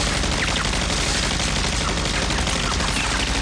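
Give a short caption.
Rapid, sustained gunfire in a film shootout.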